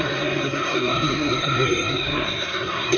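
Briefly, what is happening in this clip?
Steady machine-shop noise: machinery running on the factory floor as an even rushing din with faint steady hums.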